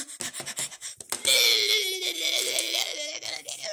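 A high-pitched voice letting out one long drawn-out wail that slowly falls in pitch, starting about one and a half seconds in. Before it come a few short clicks and brief vocal sounds.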